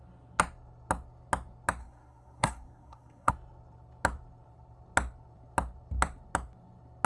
Sound effects > Objects / House appliances
Single ping pong ball hits after serving.